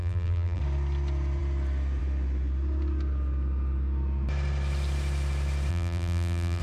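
Skid steer loader's engine running steadily, a continuous hum, with gravel spilling from its bucket into the trench at the start.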